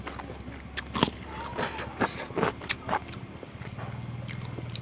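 Close-miked eating sounds: a run of wet mouth clicks and smacks while chewing rice and pork curry by hand, bunched in the first half. A steady low hum comes up about four seconds in.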